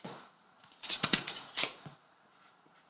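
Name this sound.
card handling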